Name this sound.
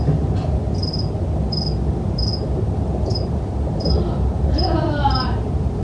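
insect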